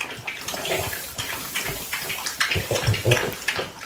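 French bulldogs lapping water from bowls: irregular wet laps and slurps, a few a second.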